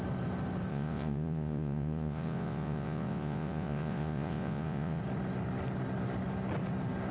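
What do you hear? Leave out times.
KTM 250 Duke's single-cylinder engine running steadily at highway cruising speed, heard on board the bike, with an even pitch throughout.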